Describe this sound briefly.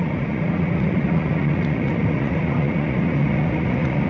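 Airbus A320's jet engines at taxi idle: a steady high whine over a low rumble, growing louder as the airliner rolls up toward the gate, heard through terminal glass.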